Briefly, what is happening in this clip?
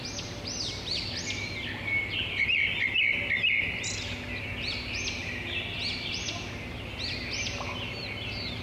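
Birds chirping and singing: a steady stream of high chirps.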